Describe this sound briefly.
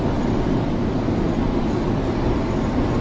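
Steady road and engine noise heard from inside a car cruising through a highway tunnel: a constant low hum with no change in pace.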